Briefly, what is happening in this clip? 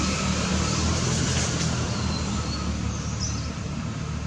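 Outdoor background: a steady low rumble with small birds chirping now and then in short, high notes.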